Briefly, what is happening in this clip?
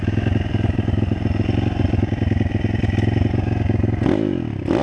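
Pit bike engine running while being ridden.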